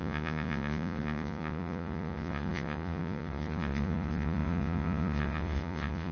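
Truck's diesel engine running steadily while driving, heard inside the cab, with road noise and scattered light clicks.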